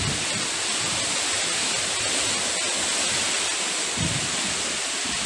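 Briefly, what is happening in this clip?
Typhoon wind and rain rushing steadily through palms and trees as a dense, even hiss.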